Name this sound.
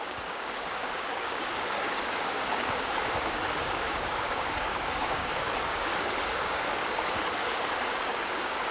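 waterfall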